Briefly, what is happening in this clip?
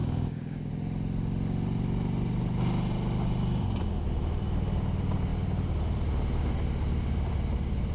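Harley-Davidson Ultra Limited's V-twin engine running under way, its pitch rising and falling with the throttle through a run of turns.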